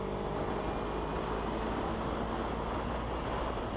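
Sport motorcycle's engine running steadily at highway speed, heard from an onboard camera with wind noise rushing over the microphone.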